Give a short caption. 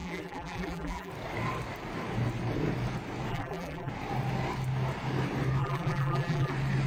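Street noise.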